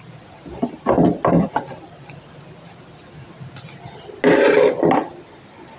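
Handling noise from work on a paper greeting card: a few sharp clicks, with short rustling bursts about a second in and again about four and a half seconds in, as pearl beads are pressed onto the card.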